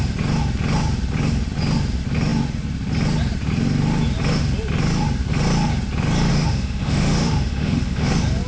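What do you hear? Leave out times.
Lifted Suzuki ATV's engine running hard under throttle, half-submerged in a deep mud hole, with the revs surging up and down.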